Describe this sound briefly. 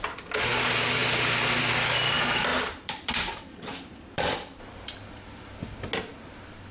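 Cuisinart food processor: a few plastic clicks as the lid and pusher are fitted.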